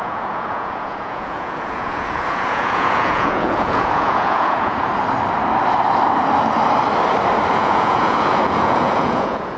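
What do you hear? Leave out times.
Steady dual-carriageway traffic noise: tyres and engines of lorries and cars passing below, swelling and easing as vehicles go by.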